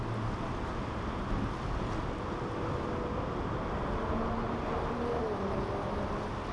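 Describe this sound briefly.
Boat engines running as a powerboat passes, over steady wind and water noise.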